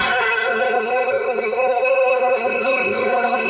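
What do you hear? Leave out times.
Orthodox monastery church bells.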